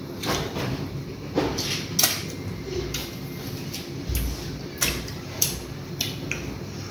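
Close-up eating sounds of fufu with soup: chewing with sharp wet mouth smacks and clicks, about seven or eight scattered irregularly.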